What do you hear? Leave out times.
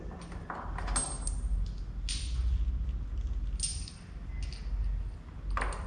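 Scattered light metal clinks and clicks as stump grinder teeth and their threaded fastening hardware are handled on a steel tool cart, over a steady low hum.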